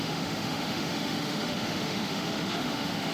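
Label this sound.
backhoe loader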